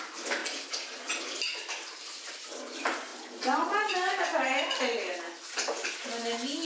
sound of farm marmalade kitchen, Poços de Caldas - Rabelo, Poços de Caldas - MG, Brasil - sound of farm marmalade kitchen
This soundscape archive is supported by Projeto Café Gato-Mourisco – an eco-activism project host by Associação Embaúba and sponsors by our coffee brand that’s goals offer free biodiversity audiovisual content.
Região Sudeste, Brasil, 7 April 2022